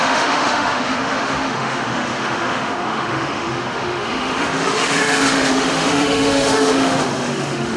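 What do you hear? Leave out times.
A field of race car engines running laps on a short oval.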